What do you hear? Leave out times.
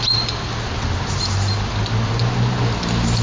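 Steady rain falling through conifer trees.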